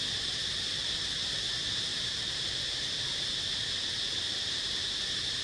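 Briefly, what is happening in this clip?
A steady, high-pitched insect drone, holding one pitch with no rise, fall or pause.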